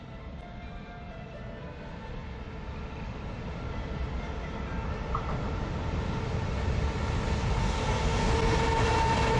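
A JR Freight EF210 electric locomotive hauling a container freight train approaches, its running sound growing steadily louder. A steady whine comes up near the end as the locomotive draws level.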